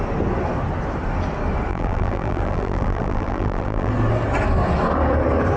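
Street traffic noise, with a motor vehicle's engine and tyres growing louder from about four seconds in as it passes close by.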